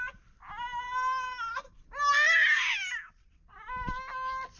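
A young child crying in three long, high wails, the last one shaky and pulsing.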